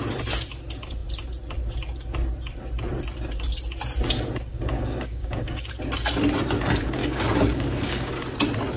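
Quick, irregular clicks and taps of utensils: a metal scoop dips sugar from a plastic container, then a spoon stirs the juice in a plastic pitcher, knocking against its sides.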